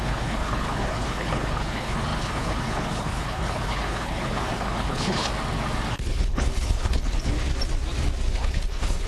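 Steady hiss of a wet street with buses nearby. About six seconds in it switches abruptly to the louder low rumble of riding in a moving bus, with wind buffeting the microphone.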